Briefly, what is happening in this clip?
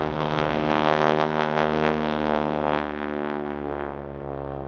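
Harvard trainer's nine-cylinder Pratt & Whitney R-1340 Wasp radial engine and propeller running hard on a low smoke-trailing pass.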